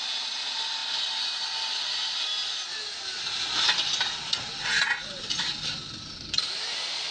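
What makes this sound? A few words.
angle grinder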